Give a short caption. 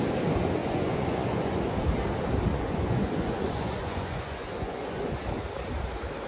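Ocean surf washing steadily against the shore, with wind buffeting the microphone.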